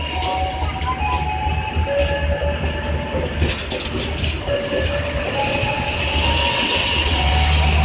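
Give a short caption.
KA Pasundan's K3 economy passenger coaches rolling slowly past while leaving the station.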